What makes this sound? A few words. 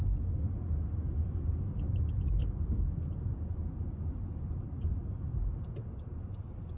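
car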